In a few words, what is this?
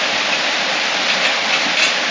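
car suspension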